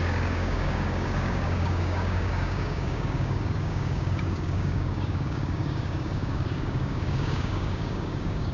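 Town street traffic with a vehicle engine running close by, its low hum easing off about halfway through, over the steady noise of passing motorcycles, tricycles and cars.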